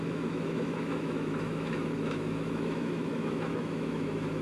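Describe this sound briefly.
JCB 3DX backhoe loader's diesel engine running steadily, with a few sharp knocks scattered through.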